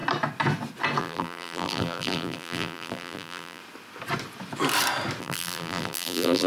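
Socket ratchet wrench clicking in short runs, with metal clinks, as it works a 22 mm nut on a portal wheel-reduction hub.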